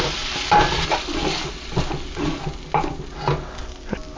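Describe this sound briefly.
Shrimp and zucchini sizzling in a skillet as a spatula scrapes and stirs them.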